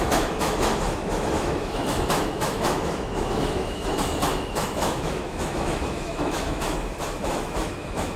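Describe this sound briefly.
New York City Subway R160 train (Alstom-built cars) pulling into a station.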